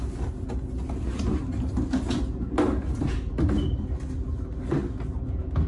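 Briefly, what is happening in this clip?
Cardboard box and packaging handled while a small compact air fryer is unpacked: rustling with scattered knocks and thumps.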